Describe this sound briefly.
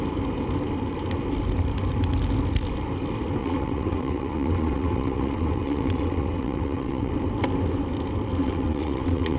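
Steady low road and wind noise of a bicycle ride, swelling a little a few times.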